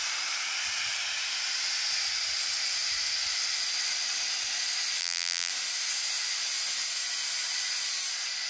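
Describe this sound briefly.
Corded angle grinder with a cutting disc cutting into the steel of a stripped moped frame: a loud, steady, high-pitched grinding hiss with a whine.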